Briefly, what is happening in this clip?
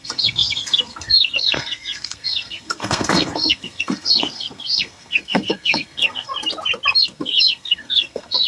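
Young chickens peeping with rapid, short high chirps all the way through, broken by a few louder knocks.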